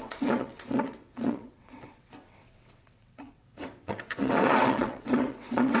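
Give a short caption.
A 22-inch crosscut hand saw cutting through a wooden board with quick back-and-forth strokes, the teeth rasping through the wood.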